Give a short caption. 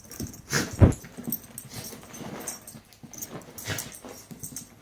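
Two dogs play-fighting, an American Eskimo dog and a small short-haired dog, with short irregular dog noises and scuffling.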